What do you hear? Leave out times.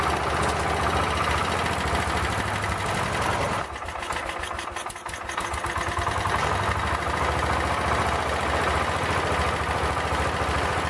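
Kohler K321 14 hp single-cylinder engine running steadily on its test run after a carburetor rebuild and new points and condenser.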